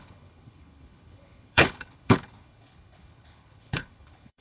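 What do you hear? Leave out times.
The flat of a cleaver smacked down onto garlic cloves on a wooden chopping block, crushing them. Five sharp whacks: two quick pairs.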